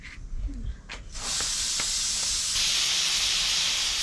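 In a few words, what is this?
sizzling pan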